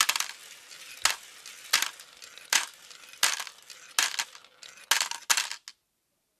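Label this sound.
marble run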